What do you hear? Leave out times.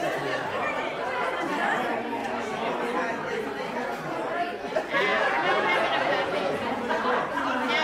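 Many voices chatting at once in a large hall, no single voice clear: a congregation talking among themselves before a service.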